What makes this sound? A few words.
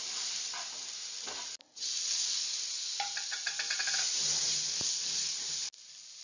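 frying pan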